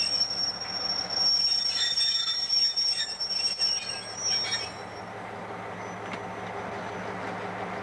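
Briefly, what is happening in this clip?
CIE 001-class diesel locomotive running in slowly and squealing high-pitched as it slows to a stop.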